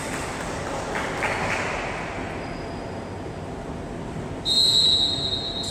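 Volleyball referee's whistle: one loud, steady, high blast about four and a half seconds in, lasting about a second, then a fainter, slightly higher whistle tone held until near the end, over the general noise of a gym. It is the signal for the serve, with the receiving players set in their ready stance.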